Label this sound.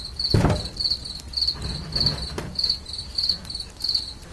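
cricket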